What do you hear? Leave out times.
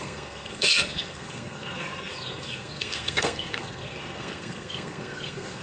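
Serving spoon clacking and scraping in a pot of cooked biryani as rice is scooped out.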